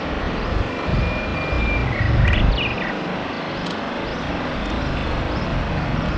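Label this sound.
wind noise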